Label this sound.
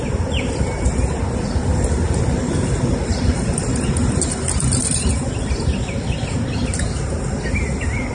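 bird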